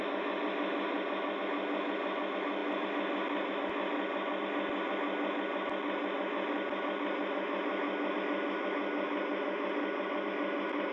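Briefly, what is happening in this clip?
An LGB G-scale SD40 model locomotive's DCC sound decoder playing a steady diesel engine sound through the model's small onboard speaker, thin with no deep bass, as the model runs along the track.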